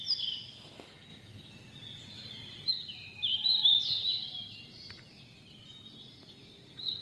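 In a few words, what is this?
bird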